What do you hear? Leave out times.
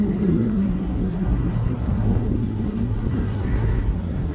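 Street traffic heard from a bicycle riding among cars: car engines running close by, over a steady low rumble.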